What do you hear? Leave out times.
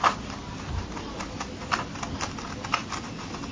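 Hand carving gouge cutting into a plywood woodcut block: short scraping cuts and ticks come irregularly.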